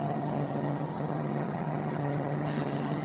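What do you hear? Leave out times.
Kiha 54 diesel railcar idling at a station stop, heard from inside the car as a steady low engine hum.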